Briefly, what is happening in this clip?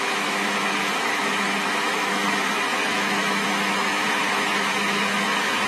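Steady low electrical hum with an even fan-like hiss from small appliances running in the car, unchanging throughout.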